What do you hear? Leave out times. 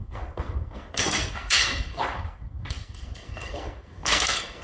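Steel HEMA sabre blades clashing during sparring: a series of sharp metallic strikes.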